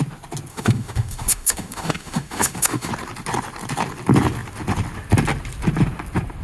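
Hoofbeats of a horse cantering loose on sand footing: a run of soft thuds with sharper knocks between them.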